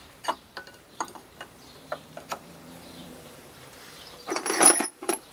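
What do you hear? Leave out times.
Hammer tapping a stainless steel tube through a drilled hole in a wooden boat's hull, the rope guide for the steering lines.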